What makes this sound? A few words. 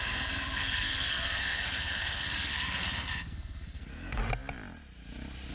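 motorcycle engine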